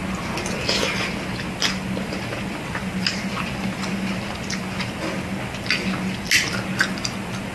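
A person chewing a mouthful of seafood noodle soup, with a few small clicks, the sharpest about six and a half seconds in. A faint steady low hum runs underneath.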